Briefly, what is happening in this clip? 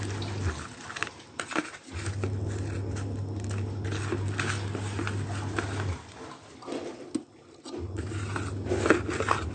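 Hands mixing fish with toasted, pounded rice in a bowl: irregular crunching and rustling of the rice grains.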